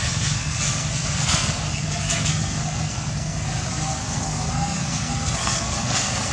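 A motor running steadily with a low rumble, with a few short rustling hisses over it.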